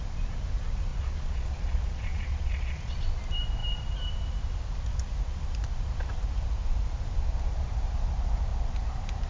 Berlin, Buch, Mittelbruch / Torfstich - wetland, nature reserve
22:00 Berlin, Buch, Mittelbruch / Torfstich 1
Deutschland, 18 June 2020, 22:00